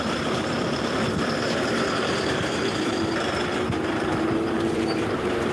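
Steady street noise of vehicles, with a low, steady engine-like tone coming in about halfway through and a few scattered light knocks.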